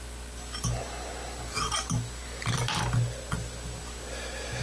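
Light handling noises of hackle being wrapped onto a hook in a fly-tying vise: a few soft clicks and rustles, with one sharper click just before three seconds in, over a steady low hum.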